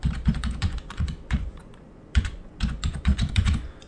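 Typing on a computer keyboard: a run of quick, irregular keystrokes with a short pause about two seconds in.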